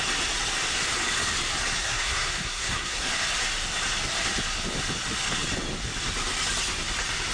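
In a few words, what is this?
freight train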